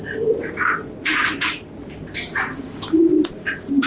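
Dry-erase marker writing on a whiteboard: a quick, irregular run of short scratchy strokes and squeaks. A few brief low tones come in between them, the loudest a little after three seconds in.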